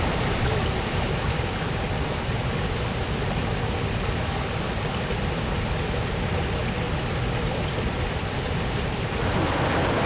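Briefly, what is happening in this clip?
Mountain stream rushing over rocks.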